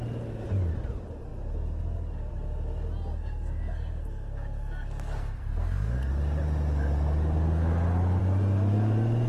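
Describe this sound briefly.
Honda GL1800 Gold Wing's flat-six engine heard from the saddle while riding.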